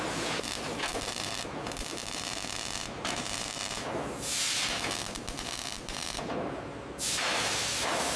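Arc welding on steel car-body panels: a continuous crackling, sputtering arc with sharp pops, and several hissing bursts that sweep downward in pitch, one just after the start, one about four and a half seconds in and two near the end.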